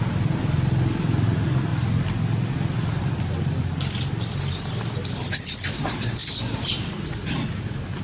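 Baby macaque squealing in a rapid run of short, high-pitched squeaks about halfway through as its mother pulls it by the leg, over a steady low rumble.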